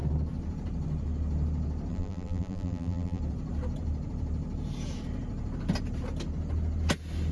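Truck engine idling steadily, a low hum heard from inside the cab. A brief hiss comes about four and a half seconds in, and a few sharp clicks follow near the end, the last one the loudest.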